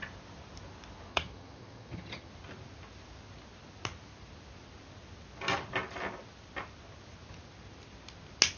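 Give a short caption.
Plastic K'nex pieces clicking as rods and connectors are snapped onto a gear hub by hand.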